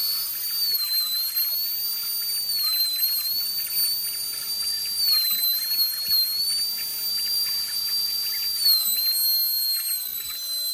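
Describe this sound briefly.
Trim router spindle on a homemade wooden CNC machine, running at a high steady whine while the bit carves letters into a wooden board. The pitch dips slightly and recovers several times as the cut takes load.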